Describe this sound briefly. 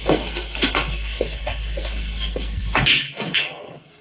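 Scattered sharp knocks and clicks at uneven intervals.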